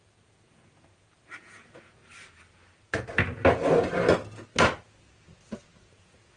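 A plastic tiered spice rack set down and slid across a kitchen worktop: about a second and a half of scraping and rattling, then a sharp knock as it is pushed into place, and a faint click after.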